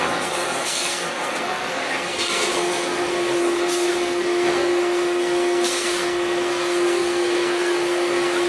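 Sawmill head-rig machinery running, heard inside the operator's control cab: a steady machine noise with a humming tone that grows stronger about two and a half seconds in, and short hissing bursts every second or two.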